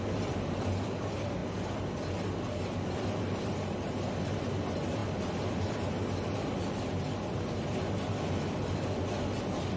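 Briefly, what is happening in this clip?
Main engine of a large container ship, a low-speed two-stroke marine diesel, running at full sea speed, heard from its platforms in the engine room. It makes a loud, steady machinery din with a low hum and a fast, even clatter throughout.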